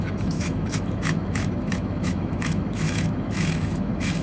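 A cotton swab wet with isopropyl alcohol scrubbing flux residue off the soldered pins of a circuit board: faint, irregular scratchy strokes.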